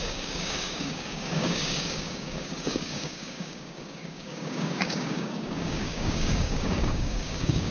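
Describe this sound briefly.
Wind buffeting the microphone in gusts over a steady outdoor hiss.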